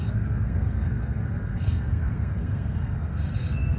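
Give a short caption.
Birds at dawn.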